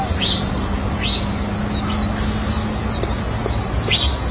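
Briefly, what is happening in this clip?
Small birds chirping: many short, high calls that sweep downward, repeated irregularly, over a steady low outdoor background noise.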